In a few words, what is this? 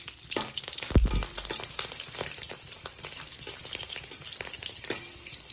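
frying oil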